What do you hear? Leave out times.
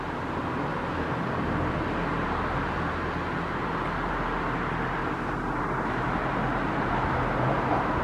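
Steady background noise with a low hum, like distant road traffic.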